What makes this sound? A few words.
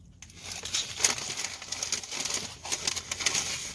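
paper wrapper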